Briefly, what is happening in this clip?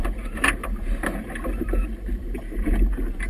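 Wind buffeting the microphone and choppy water slapping against a small boat's hull, with a constant low rumble and irregular knocks and splashes.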